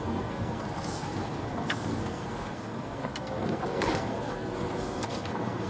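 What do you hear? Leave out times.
A car driving slowly over an unpaved gravel road, heard from inside the cabin: steady engine and road noise with scattered ticks and knocks of stones under the tyres.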